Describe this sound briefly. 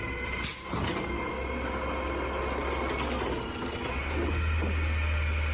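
Automated side-loader garbage truck's arm grabbing a wheeled trash cart, lifting it and tipping it out into the hopper.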